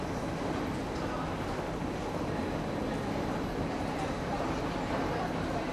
Deak Ferenc Ter Underground - deak ferenc ter minus one
People walking and talking on the minus one level of the metro station deak ferenc ter, from far the escalator and trains are audible. A lot of other stations are renewed, this one is still old.